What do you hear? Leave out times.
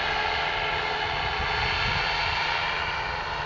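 Powered parachute's propeller engine droning overhead.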